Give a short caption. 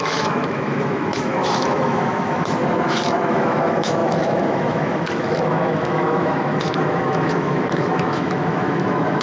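Machete chopping the husk of a green coconut on a wooden stump.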